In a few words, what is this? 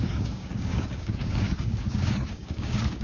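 drag car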